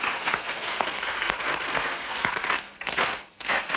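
Crowd applauding, a dense crackle of hand claps that about three seconds in turns into slower rhythmic clapping in unison.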